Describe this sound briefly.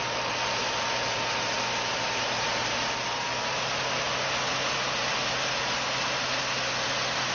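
Dodge Power Wagon's 360 cubic-inch V8 idling on wood gas from a gasifier, with a steady hiss over the engine note.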